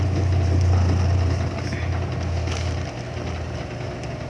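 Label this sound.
cat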